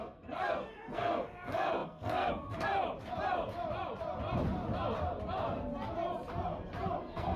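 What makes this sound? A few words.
crowd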